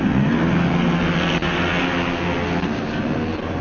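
Several four-stroke racing scooter engines running steadily as the bikes ride through the corners, a drone with a few held pitches and a faint rushing haze.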